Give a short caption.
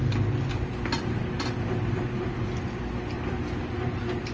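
Eating at a table: scattered light clicks and clinks of cutlery and plates, with chewing, over a steady low background hum.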